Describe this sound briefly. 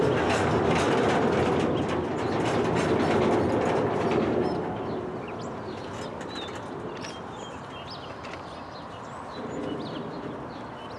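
Empty double-stack intermodal well cars of a freight train rolling past, their steel wheels clattering steadily on the rails.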